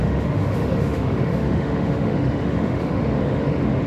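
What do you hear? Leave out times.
Rapid-transit L train running along the track, heard from inside the car: a steady rolling rumble of wheels on rails, with a faint steady whine above it.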